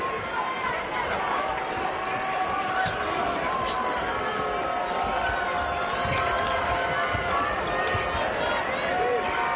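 A basketball being dribbled on a hardwood court during live play, under steady arena crowd noise with voices.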